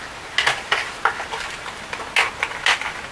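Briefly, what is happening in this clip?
Packaging of a nail treatment being handled and opened.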